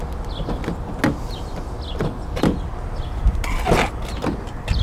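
A few separate sharp clicks and light knocks, about five of them with no regular rhythm, over faint steady background noise.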